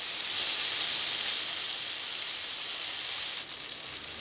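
Marinated tandoori chicken pieces sizzling in a little oil in a frying pan on low heat. The sizzle gets quieter about three and a half seconds in.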